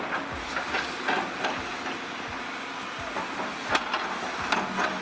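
JCB tracked excavator's diesel engine running as the boom moves and lowers the bucket, with a steady hiss and a string of sharp clanks and knocks from the bucket and arm, the loudest a little past the middle.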